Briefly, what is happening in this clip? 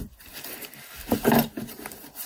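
A hardback book and its paper pages being handled: covers and pages rustling and scraping in irregular bursts.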